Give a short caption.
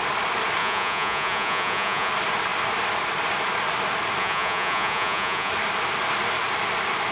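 Khanag waterfall in high flow, a heavy column of water falling down a rock chute and crashing into its plunge pool: a loud, steady rushing noise with no change in level.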